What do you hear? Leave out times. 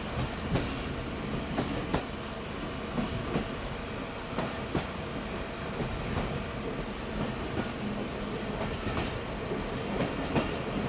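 Passenger train running steadily, heard from aboard: a continuous rumble of wheels on track with irregular clicks over the rail joints.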